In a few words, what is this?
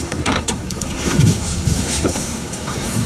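boat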